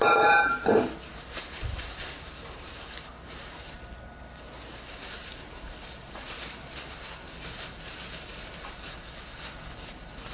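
A silicone spatula scraping and knocking against a stainless-steel mixing bowl, with a loud ringing metal clank about half a second in. Afterwards, faint rustling of a plastic bag as dough is pressed inside it.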